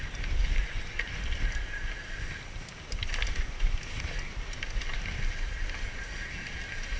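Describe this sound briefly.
A BMX bike ridden over a dirt jump track: uneven rumble of wind on the microphone and tyres rolling on dirt, with a few sharp knocks and rattles from the bike over the bumps.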